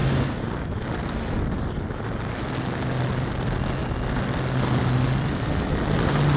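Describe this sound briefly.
Model airplane's propeller and motor heard from a camera on board, with a loud rush of wind over the microphone. The low hum steps up and down in pitch.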